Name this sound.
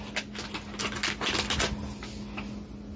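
taps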